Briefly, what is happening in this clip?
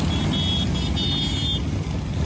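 A steady stream of motorcycles, largely V-twin cruisers and baggers, riding past close by with a continuous loud engine rumble.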